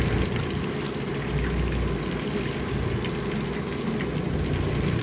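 A boat's engine idling steadily, with water washing along the hull.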